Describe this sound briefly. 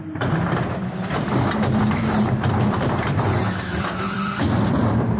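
Autocar ACX garbage truck with a McNeilus rear-loader body working: the engine revs up and down repeatedly as the hydraulics run, with clanking, knocks and short hisses from the packer and cart tipper.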